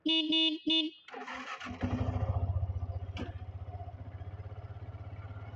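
Motorcycle horn beeping twice briefly, then the motorcycle engine starting about one and a half seconds in and running with a steady low pulsing beat.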